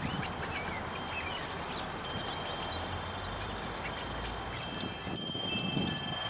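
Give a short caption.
Wind chimes ringing irregularly, clear high notes struck one after another and hanging on.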